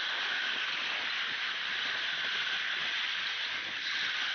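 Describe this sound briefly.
Small waves breaking and washing up a shelly beach, swelling and easing, with wind on the microphone. The sound is thinned by noise reduction and a high-pass filter.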